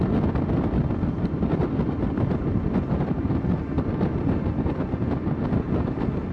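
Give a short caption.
Motorcycle riding along at a steady pace: engine and road noise under a rumbling buffet of wind on the rider's microphone.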